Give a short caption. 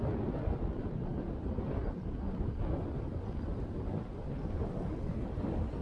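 Wind buffeting the action camera's microphone on a moving bicycle.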